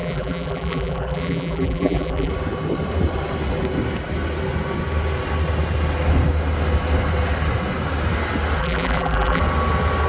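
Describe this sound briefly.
Kubota tracked rice combine harvester running while harvesting, its diesel engine a steady low drone.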